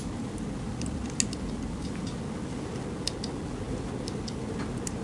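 Small scissors snipping and trimming tape around a bearing: a few sharp, light clicks spaced irregularly over a steady low background noise.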